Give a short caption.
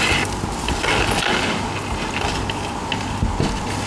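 Fine beaded metal chains clinking and rustling as they are handled over a fabric backdrop. A few sharper clicks stand out.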